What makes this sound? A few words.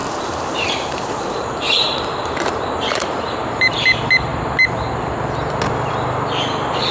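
plastic packaging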